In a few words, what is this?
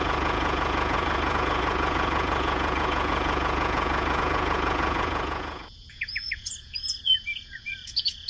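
tractor engine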